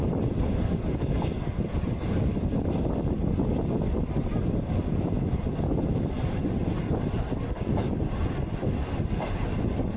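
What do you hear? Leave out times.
Steady rushing rumble of a moving passenger train heard from the window of a non-air-conditioned green-skinned coach: wind and wheels running on the rails.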